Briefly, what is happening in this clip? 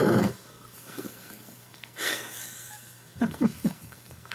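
A Doberman and a pet ferret scuffling over a bone.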